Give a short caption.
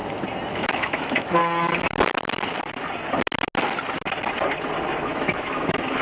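Steady vehicle and tyre noise on a rain-wet road, heard through a dashcam.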